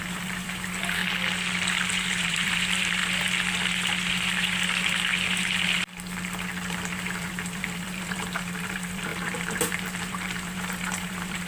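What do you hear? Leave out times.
Chicken drumsticks sizzling and crackling as they fry in a nonstick pan with barbecue sauce, with now and then a light tap or scrape of metal tongs turning the pieces.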